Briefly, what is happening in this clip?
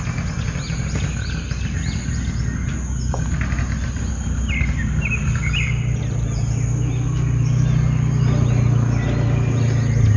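Outdoor ambience.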